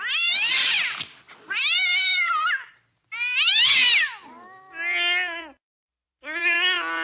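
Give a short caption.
Domestic cats caterwauling in mating: seven drawn-out yowls that rise and fall in pitch, with short gaps between them.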